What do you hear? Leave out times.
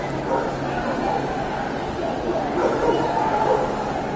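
A dog barking a few times over the steady chatter of a large crowd.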